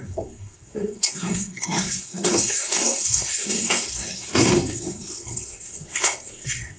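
Chopped onions and green chillies sizzling in a black kadai, stirred with a metal spatula that scrapes and clinks against the pan. The scraping starts about a second in and lasts until near the end.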